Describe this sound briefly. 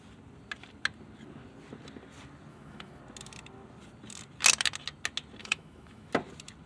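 Scattered metallic clicks, clinks and knocks of hand tools and parts being handled while working in the engine bay.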